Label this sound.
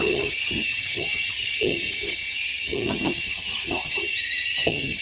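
wild boar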